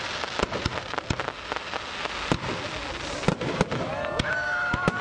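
Fireworks display: aerial shells going off in a string of sharp bangs over a crackling hiss. Near the end, high whistles that glide in pitch join the bangs.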